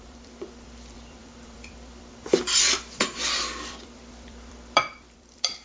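Chef's knife blade scraping chopped kimchi across a cutting board into a glass bowl, with a run of rasping scrapes about two and a half seconds in. Near the end, two sharp ringing clinks of a utensil striking the glass bowl.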